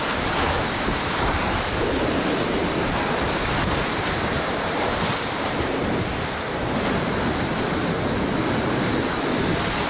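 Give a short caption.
Rushing whitewater of a river rapid, heard from a kayak running through it, with water splashing against the boat and paddle.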